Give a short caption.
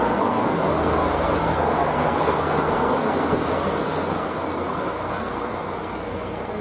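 Heavy diesel traffic going by: a BeST Premium high-deck coach pulling away, its engine note rising as it gathers speed, among passing trucks.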